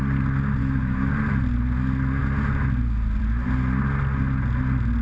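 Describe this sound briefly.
Kawasaki SXR800 stand-up jet ski's two-stroke twin engine running under throttle, heard from on board, its pitch rising and falling as the rider opens and eases the throttle.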